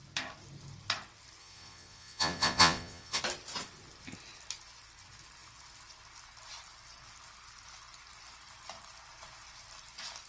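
Shrimp in a cream sauce simmering in a nonstick skillet with a faint steady sizzle. A spatula, then tongs, click and scrape against the pan a few times, mostly in a cluster about two to three seconds in.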